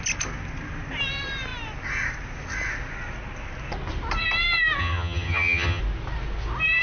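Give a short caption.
Kitten meowing over and over.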